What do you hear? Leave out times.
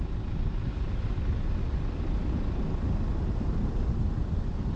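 A car driving slowly along a road, heard as a steady low rumble of engine and tyre noise.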